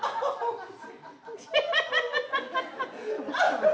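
A person laughing: a quick run of evenly spaced 'ha-ha' pulses about two seconds in, with louder short bursts of voice near the end.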